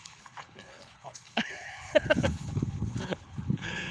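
A dog close to the microphone, its breathing and snuffling mixed with rustling and knocking as it nuzzles over the phone in the grass, from about two seconds in.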